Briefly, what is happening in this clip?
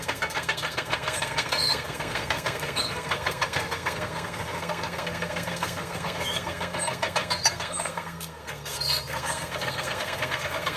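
Caterpillar D6T crawler bulldozer's diesel engine running steadily under load as the dozer pushes soil and brush.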